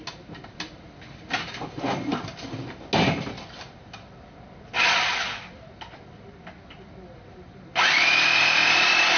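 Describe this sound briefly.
Some clicks and knocks of handling.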